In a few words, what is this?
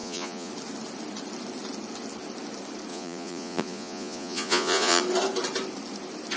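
boiling pot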